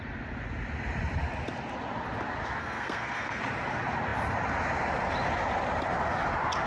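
A passing vehicle: a steady rush of road noise that slowly grows louder and peaks near the end, with a couple of faint clicks.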